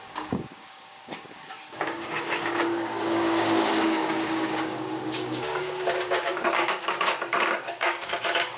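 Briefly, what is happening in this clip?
Pine boards and hand tools (steel square, marking gauge, pencil) knocked, tapped and set down on a wooden workbench.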